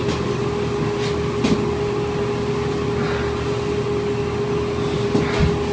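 Steady electrical-sounding room hum with one even tone and a low rumble, broken by a few faint rustles and taps about two seconds in and again between five and seven seconds.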